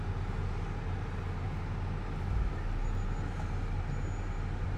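Toyota FZJ80 Land Cruiser's straight-six engine idling, a steady low drone heard from inside the cab, with a brief low bump about halfway through.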